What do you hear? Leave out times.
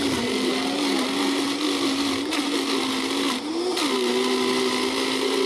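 Vitamix high-powered blender running steadily, churning a thick banana-and-date ice cream mixture while the tamper pushes it down into the blades. The motor's pitch rises briefly a few times as the load on the blades shifts.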